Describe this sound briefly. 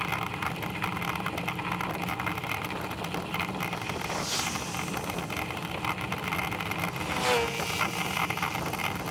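Steady rush of wind and road noise from riding a bicycle along a tarmac lane.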